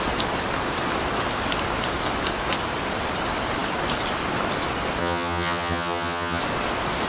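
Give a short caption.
Steady rain, an even hiss with many small, sharp drop ticks scattered through it.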